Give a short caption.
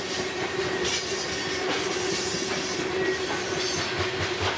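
Loaded-length coal train's open-top cars rolling past, steel wheels clicking over the rail joints in a steady clickety-clack, with a continuous steady tone from the wheels and rails over the rolling noise.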